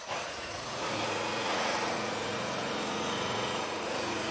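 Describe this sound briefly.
Makita angle grinder running with a buffing wheel, polishing the lip of an alloy car wheel with medium buffing compound.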